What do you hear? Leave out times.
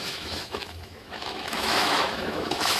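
A large sponge soaked with dish-soap suds squeezed and wrung over and over in a bowl of soapy water.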